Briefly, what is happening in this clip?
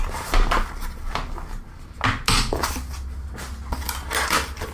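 Hands opening and handling a trading-card box and its packaged items.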